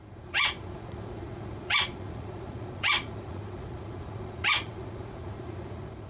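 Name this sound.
animal call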